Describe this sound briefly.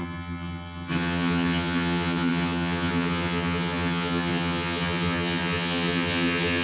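Semi truck diesel engine running as the truck drives.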